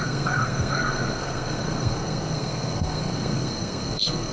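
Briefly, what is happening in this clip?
Field wildlife sounds: an insect's steady high trill runs throughout.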